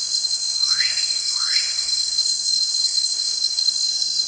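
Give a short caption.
Steady high-pitched insect drone with a thin steady whine in it. Birds call over it.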